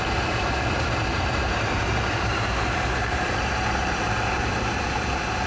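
TOS Kuřim FNK 25A vertical turret milling machine running with its spindle turning and the quill on power feed at a raised feed rate: a steady machine hum with a low drone underneath and no distinct knocks.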